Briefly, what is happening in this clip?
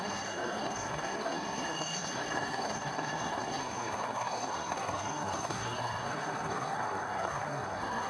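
Alouette III helicopter hovering for a winch rescue: a steady high turbine whine over the rapid chop of the rotor blades.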